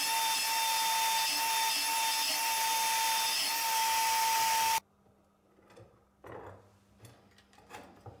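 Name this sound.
power tool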